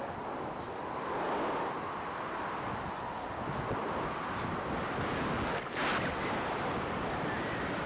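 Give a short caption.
Loud steady rushing noise picked up in flight by an RC plane's onboard FPV camera, the sound of airflow over its microphone.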